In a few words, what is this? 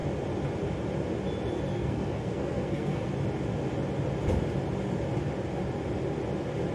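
room noise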